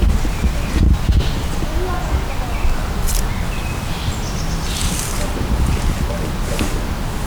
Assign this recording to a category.
Soundscapes > Nature